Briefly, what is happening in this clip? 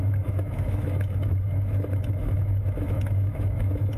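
Steady, loud low rumble of wind buffeting and road vibration picked up through a seat-post-mounted GoPro Hero 2 on a moving bicycle.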